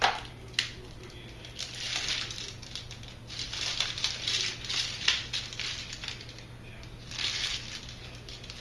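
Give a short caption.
Protective packing being pulled off a new bicycle frame: irregular rustling and crinkling of paper and plastic wrap, with a few sharp clicks and snaps along the way.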